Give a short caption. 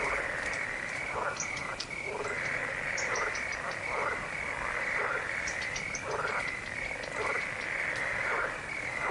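Chorus of pond frogs, many short calls each dropping in pitch, overlapping one another, over a steady, rapidly pulsing high trill.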